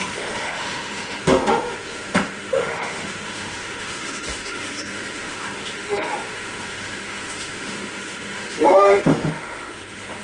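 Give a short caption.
Kitchen tap running into the sink while glass jars are rinsed, with frequent short clinks and knocks of glass against the sink and other jars.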